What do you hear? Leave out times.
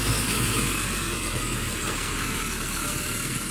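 Massey Ferguson 385 tractor's four-cylinder diesel running steadily as it works a rice field with its cutter.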